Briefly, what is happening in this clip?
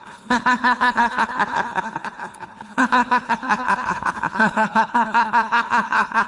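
A woman's cackling laugh, the horror-effect laughter of a kuntilanak ghost, in five rapid bouts, each trailing off before the next starts.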